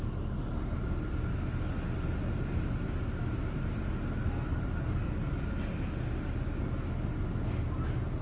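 J/Z subway train running along elevated track, heard from inside the front car: a steady low rumble of wheels and motors with a faint high whine over it.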